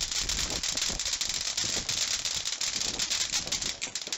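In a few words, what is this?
firework fountain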